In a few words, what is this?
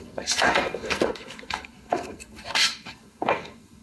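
saw vise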